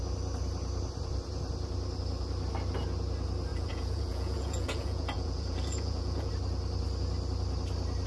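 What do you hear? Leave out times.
Truck-mounted borewell drilling rig running steadily.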